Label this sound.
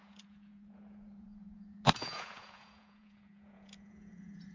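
revolver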